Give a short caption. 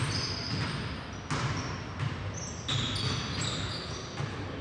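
Basketball bouncing on a gym court during play, irregular sharp knocks, mixed with short high squeaks and a low murmur of voices in the hall.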